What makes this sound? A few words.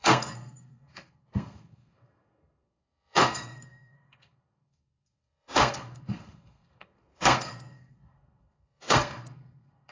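pistol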